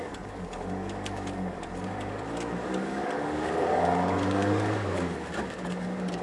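Mazda NA Roadster four-cylinder with individual throttle bodies and a new Car's CP1 exhaust, pulling up through the gears at modest volume. The engine note climbs, drops back at a shift, and climbs again twice. It is heard from inside the closed cabin, where the intake noise from the front carries more than the exhaust.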